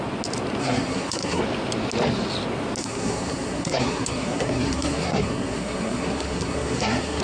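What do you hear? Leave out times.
Inside a car's cabin, driving slowly on snow-covered roads.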